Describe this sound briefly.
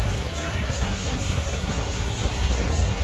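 Outdoor ambience.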